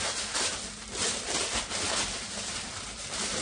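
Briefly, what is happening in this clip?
Handling noises of household storage items: plastic containers, bowls and jars rustling and clattering.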